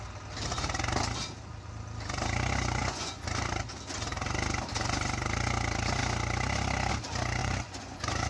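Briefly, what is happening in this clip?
A Swaraj 735 XT tractor's three-cylinder diesel engine running under heavy load, its level rising and falling repeatedly as it revs to pull a loaded trailer out of deep sand: the tractor is bogged down.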